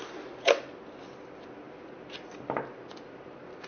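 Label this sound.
tape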